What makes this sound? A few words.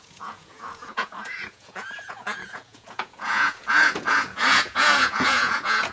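duck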